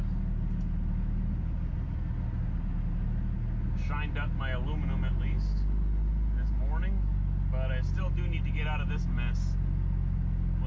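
Semi truck's diesel engine pulling slowly, heard from inside the cab: a steady low drone whose note changes about halfway through, with a man talking over it in the second half.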